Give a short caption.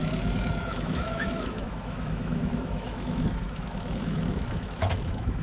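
Steady low rumble of a fishing boat on open water.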